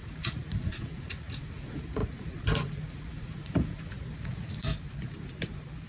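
Scattered light clicks and taps of small landing-gear pieces being handled and set down on a diecast model airliner, about half a dozen in all, with one sharper click about four and a half seconds in.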